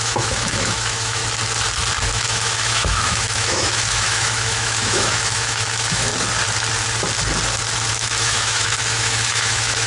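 Fried rice sizzling steadily in a hot pan as it is stirred, with scattered clicks and scrapes of a spoon against the pan.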